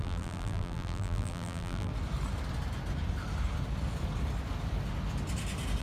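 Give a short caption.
Freight train boxcars and gondolas rolling past: a steady rumble of steel wheels on rail with occasional clanks.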